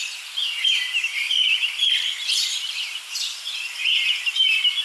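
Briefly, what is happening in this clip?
Birds chirping.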